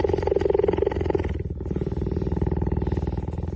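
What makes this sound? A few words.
cheetah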